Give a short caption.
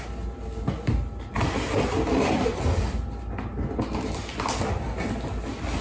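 Utility knife slicing through the packing tape and cardboard of a fan box, in a run of irregular rasping scrapes and small clicks.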